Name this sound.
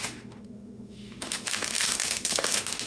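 snack wrapper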